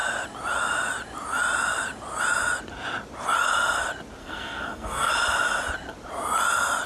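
Close-miked whispered singing: a run of about ten drawn-out, breathy syllables, roughly one every second, with no clear words.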